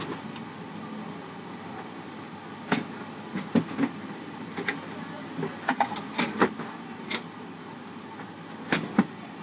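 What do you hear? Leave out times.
Scattered sharp clicks and knocks of plastic on metal as the white plastic back cover of an HP Pavilion all-in-one PC is handled and fitted onto its chassis, over steady room noise.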